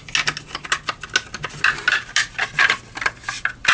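Hard plastic and metal clicking and scraping in an irregular run as a metal flashlight tube is pushed and turned inside the plastic housing of a Craftsman 2.4V cordless screwdriver, with one sharper knock near the end.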